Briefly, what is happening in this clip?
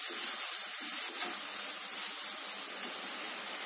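Water poured into a hot kadai of frying onions and spices, hitting the hot oil and turning to steam: a loud, steady sizzling hiss that eases only slightly as it goes on.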